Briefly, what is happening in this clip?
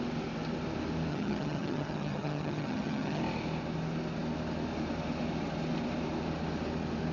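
John Deere 445 garden tractor running steadily under load while its mower deck cuts tall, wet grass.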